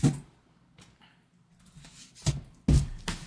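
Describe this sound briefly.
Shrink-wrapped cardboard boxes set down on a table.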